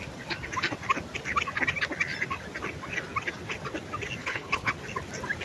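A flock of mallards feeding on scattered grain off gravel: soft quacking among many quick, irregular little clicks and taps.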